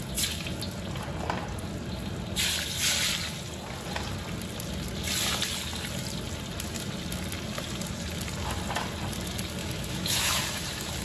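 Pieces of marinated pork skin dropped by hand into smoking-hot oil in a wok for a second frying to puff them up. The oil sizzles steadily, with louder bursts of hissing each time a handful goes in, several times over.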